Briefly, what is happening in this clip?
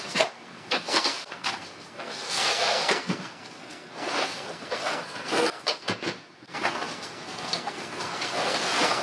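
Rustling, scraping and knocking of camping gear being handled and packed by hand: bags, fabric and plastic boxes moved about, with irregular clunks and no steady rhythm.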